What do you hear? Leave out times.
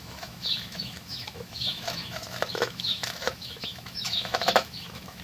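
Yellow Labrador retriever nibbling and chewing sweet corn kernels off the cob: soft crunches and teeth clicks on the cob.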